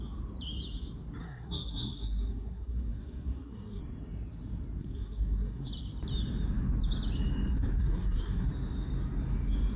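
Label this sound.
birds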